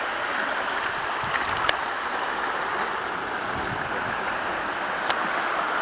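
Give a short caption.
Small waves washing and fizzing over a rock shelf at the sea's edge.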